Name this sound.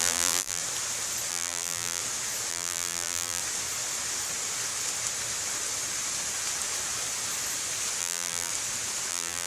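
noise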